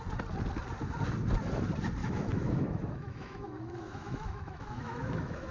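Riding a Sur-Ron electric dirt bike on a trail: wind buffeting the microphone over a steady rumble from the bike and tyres, with a faint electric-motor whine that rises and falls in pitch.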